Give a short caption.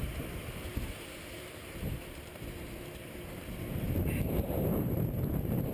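Wind buffeting the microphone of a moving bicycle, with the low rumble of tyres rolling on a paved trail.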